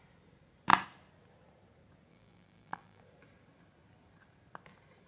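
Clear plastic ice-cream tub lid being pried open by hand, giving a sharp plastic click about half a second in, a fainter click two seconds later and a few small ticks near the end.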